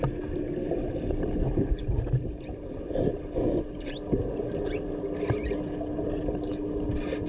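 Muffled underwater noise of a swimming pool picked up by a submerged camera: a low rumble with a steady hum, and two brief louder sounds about three and three and a half seconds in. No bubble noise, as the closed-circuit rebreather lets out no exhaust bubbles.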